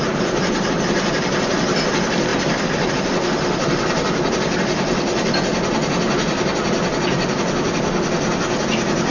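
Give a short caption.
Graphite pencil scratching across drawing paper in continuous shading strokes, with a faint steady hum underneath.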